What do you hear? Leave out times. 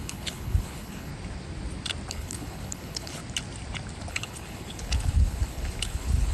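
Scattered small clicks and taps of people eating by hand from plates and handling plastic water bottles, with a couple of low rumbles.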